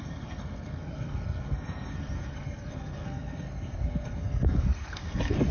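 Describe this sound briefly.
Handling noise from a phone moved around close to the ground.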